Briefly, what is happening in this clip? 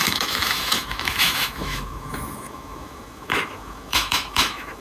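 Hands handling small toy pieces and their packaging: scattered scratchy scrapes and rustles with occasional sharp clicks, broken by short pauses.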